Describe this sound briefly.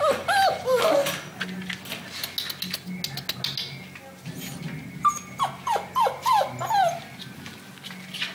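Young puppies, almost six weeks old, whimpering and yelping in short cries that fall in pitch, in two runs.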